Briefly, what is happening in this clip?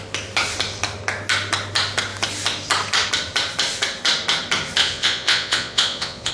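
Rapid hand-chopping on a man's head with the palms pressed together, the striking fingers giving sharp slapping taps.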